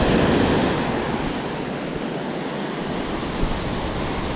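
Small Gulf surf waves washing up onto the sand at the shoreline, a steady rushing wash that swells in the first second, with wind buffeting the microphone. The sound cuts off abruptly for a split second near the end.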